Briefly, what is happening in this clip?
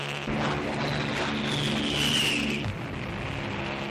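Propeller aircraft engines droning overhead.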